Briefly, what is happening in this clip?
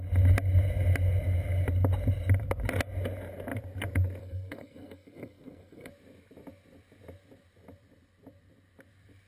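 Steady rumble of wind and wet-road vibration picked up by a bicycle's seat-post camera while riding on a rain-soaked street.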